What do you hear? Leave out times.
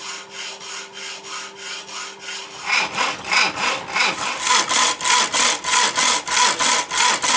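Restored vintage power hacksaw cutting a square steel tube: a faint steady motor hum.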